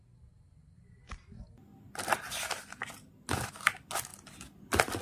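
Paper manual and plastic wrapping rustling and crinkling as they are handled, starting about two seconds in after a near-quiet start.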